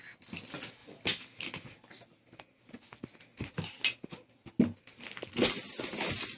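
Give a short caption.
Plastic toys and a plastic laundry basket knocking and clattering as small children play.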